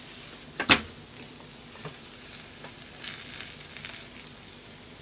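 Bread frying in butter in a frying pan, giving a low steady sizzle. There is one sharp knock about half a second in, and a scraping rustle a little past the middle as meat is pushed off a second pan onto the slice.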